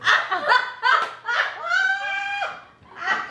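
People laughing in short bursts, with one long drawn-out vocal cry about one and a half seconds in, a reaction to the taste of a foul-tasting jelly bean.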